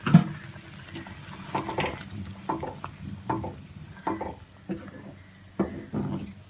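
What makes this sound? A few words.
stirring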